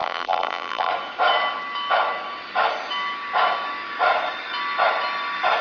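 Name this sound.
model locomotive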